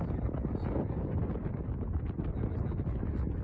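Wind buffeting the microphone: a loud, gusting low rumble.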